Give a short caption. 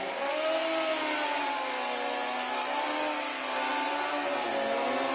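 Racing dirt bike engines at high revs during a drag run.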